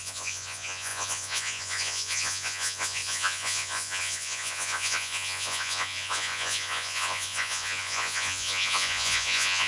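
Long green peppers frying in hot oil in a pan: a steady, dense crackling sizzle that grows louder near the end, when a wooden spoon and spatula start turning them with a few soft knocks.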